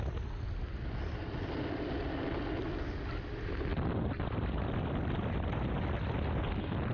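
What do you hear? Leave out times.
Wind buffeting the microphone over the rush of a drift trike rolling and sliding downhill on wet asphalt, with spray hissing off the wheels.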